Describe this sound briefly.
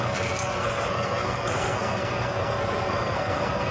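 Bridgeport milling machine's spindle running steadily with a drill bit turning in the remains of a broken stud in a cast-iron turbo manifold flange, with an even mechanical hum and a steady whine throughout.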